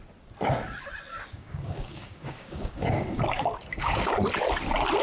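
Irregular splashing in the water, starting with a single splash a little under a second in and growing dense and louder from about three seconds in: a hooked carp thrashing at the surface as it is brought in to be landed.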